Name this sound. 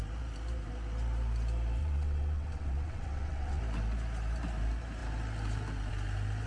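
wheel loader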